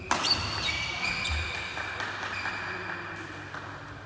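A sharp hit about a third of a second in as a badminton rally ends, followed by shouting and cheering that fade over about three seconds.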